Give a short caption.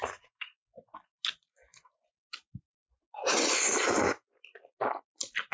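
Close-up eating sounds: spicy black bean noodles being slurped and chewed, many short wet smacks and bites.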